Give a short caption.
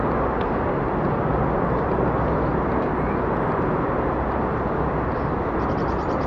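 Steady outdoor background rumble, even and unbroken.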